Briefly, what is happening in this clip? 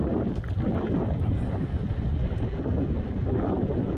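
Wind buffeting an open phone microphone.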